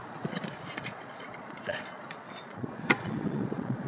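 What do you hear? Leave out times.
Hand digging in dry, forest-floor soil: a long wooden-handled digging tool scraping into the dirt, with several sharp knocks as it strikes the ground.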